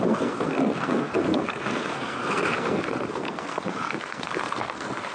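Ice-hockey skate blades scraping and carving across natural lake ice, with scattered sharp clacks of sticks and puck.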